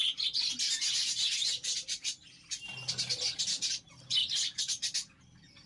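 Budgerigars calling in loud bursts of rapid, raspy chatter: a long burst lasting about two and a half seconds, then a shorter one about four and a half seconds in.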